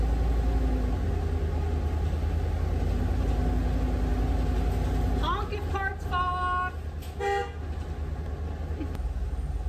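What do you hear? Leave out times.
Ford E350 shuttle bus driving, its engine and road noise a loud, steady low rumble inside the cab.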